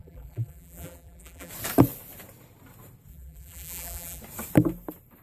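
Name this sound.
rope strands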